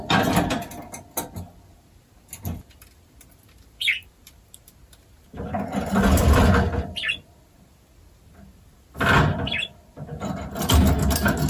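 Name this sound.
budgerigar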